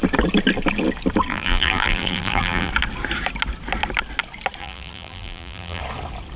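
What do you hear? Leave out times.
Underwater water noise around a freediver.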